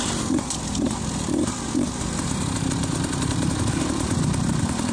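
Enduro dirt bike engine revving in short blips about twice a second for the first two seconds, then running more steadily.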